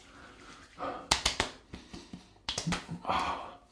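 Hands slapping aftershave onto the face and neck: a quick run of sharp slaps a little over a second in and another couple near three seconds.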